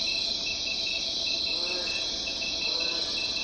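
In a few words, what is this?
cricket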